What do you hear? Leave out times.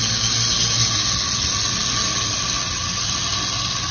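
Clockwork spring motor of a vintage Yoshiya High Wheel Robot tin wind-up toy whirring as the robot walks and its chest gears turn, a steady buzzing hum that falls slowly in pitch as the spring runs down.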